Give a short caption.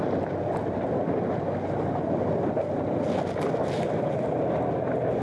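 Steady wind buffeting the microphone over the rush of choppy sea on an open fishing boat.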